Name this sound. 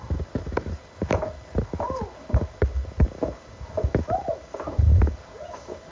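knocks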